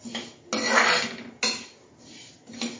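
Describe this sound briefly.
Metal ladle scraping and clinking against a metal kadhai as white sesame seeds are stirred while dry-roasting, with the seeds rattling in the pan.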